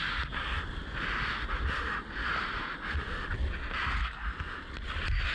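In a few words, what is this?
whitewater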